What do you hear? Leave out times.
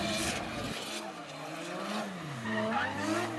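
Two drift cars' engines revving up and down over and over as they slide sideways in tandem.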